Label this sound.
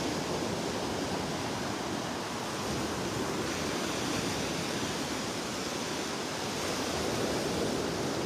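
ocean waves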